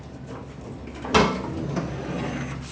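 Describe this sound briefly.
1951 Crosley's hood latch being worked and the hood lifted open.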